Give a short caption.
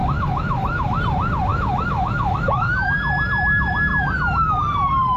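Emergency siren on a rapid yelp, warbling quickly between two pitches.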